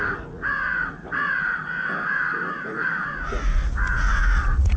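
Crows cawing, about half a dozen harsh caws one after another, with two sharp clicks near the end.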